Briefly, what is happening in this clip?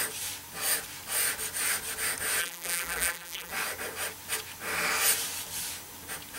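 Pencil sketching on paper: a faint, irregular run of short scratchy strokes as fur lines are drawn.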